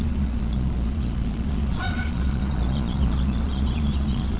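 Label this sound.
goose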